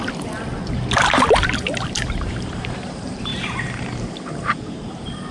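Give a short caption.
Water splashing in three short bursts as people swim along a stream, with a low steady wash of water between them.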